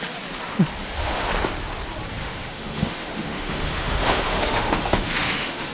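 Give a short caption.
Skis swishing and scraping through soft, lumpy mogul snow, with wind buffeting the microphone in a low rumble that rises and falls.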